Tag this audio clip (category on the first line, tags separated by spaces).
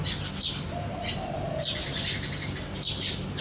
Soundscapes > Urban
Ambiance Ambience Asia Bali Birds Calm Countryside Free Indonesia Island Nature Town Travel Uluwatu